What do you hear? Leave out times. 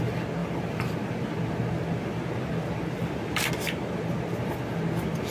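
Paper and card handling: a few brief rustles and flicks as a printed insert card and a small paperback guidebook are handled.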